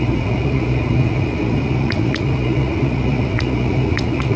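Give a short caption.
Steady low rumbling hum with a faint high-pitched tone held above it and a few faint ticks scattered through.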